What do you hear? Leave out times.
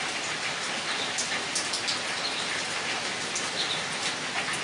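Steady rain, an even hiss with many separate drops ticking close by, a few of them louder than the rest.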